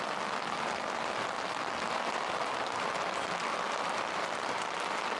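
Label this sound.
rain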